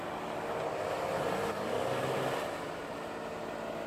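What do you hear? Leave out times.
Tractor diesel engines running under load in the mud.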